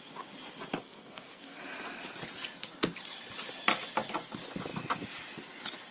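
Irregular rustling with scattered light clicks and taps from small objects being handled close to the microphone, with several sharper clicks along the way.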